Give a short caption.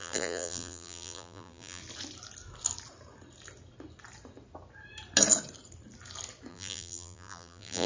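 A person chewing a mouthful of spaghetti close to the microphone: soft, irregular mouth clicks and smacks.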